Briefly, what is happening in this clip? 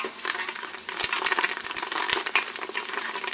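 Onions, whole spices and fresh coriander leaves sizzling in hot oil in a pressure cooker while being stirred, the utensil clicking and scraping against the pot.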